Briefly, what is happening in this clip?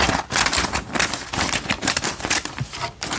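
Decorative wavy-edged craft scissors cutting through a sheet of paper: a run of irregular crisp snips with the paper crinkling as it is handled.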